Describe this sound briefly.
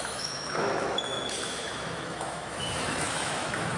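Celluloid table tennis balls ticking off bats and tabletops in quick rallies. Each hit gives a short, high ping, and the hits come in irregular runs throughout, with balls from a neighbouring table mixed in.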